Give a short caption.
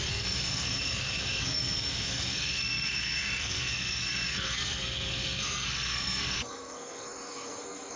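Table saw running with a steady blade whine while cutting thin wood strips.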